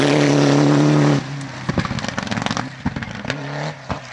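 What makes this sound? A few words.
rally car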